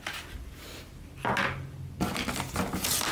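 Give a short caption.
Unboxing handling sounds: a cardboard box being opened and pulled apart, a paper instruction sheet crinkling, and scattered knocks and clicks as the plastic toy claw machine and box are set down on a wooden table.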